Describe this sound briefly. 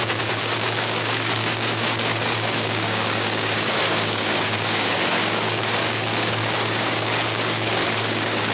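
The twin Rolls-Royce Merlin V-12 engines of a de Havilland Mosquito T.Mk.III running steadily on the ground, a loud, even low drone under a heavy rushing noise.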